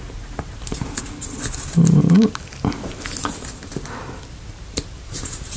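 Small plywood model pieces being handled and pressed together, giving scattered light clicks and taps. About one and a half seconds in, a short vocal sound rising in pitch stands out as the loudest thing.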